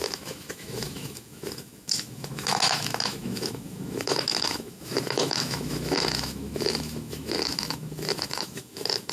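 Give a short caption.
A person biting and chewing pieces of slate pencil: a run of irregular, crisp crunches.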